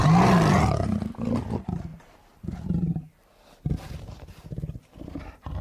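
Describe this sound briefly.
A tiger roaring over and over, in calls of varying length separated by short pauses.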